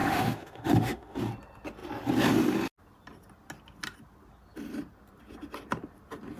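A plastic battery-pack box being slid and turned on a wooden tabletop, a rubbing sound with a sharp knock about a second in. It cuts off suddenly, followed by faint clicks and rustles as a USB charger and cable are plugged into a power strip.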